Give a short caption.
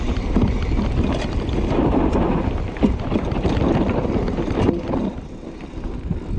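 Mountain bike riding down a rough trail, heard from on board: a steady rumble and hiss of rushing air and tyres, with many small clacks and rattles as the bike runs over bumps.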